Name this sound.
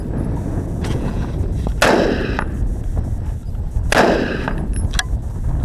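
rifle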